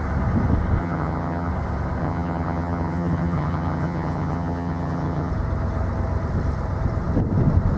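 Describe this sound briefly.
Horn of an approaching NJ Transit push-pull train, sounded from its leading Comet IV cab car.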